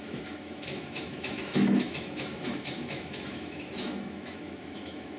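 A hand settling on a table and handling a computer mouse: a quick run of light ticks and clicks with one dull thump, the loudest sound, about one and a half seconds in, then a couple of mouse clicks near the end.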